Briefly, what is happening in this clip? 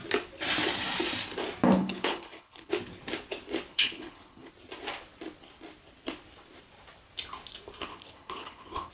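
Close eating sounds: chewing and crunching of noodles and raw carrot slices, with many small sharp clicks and mouth smacks.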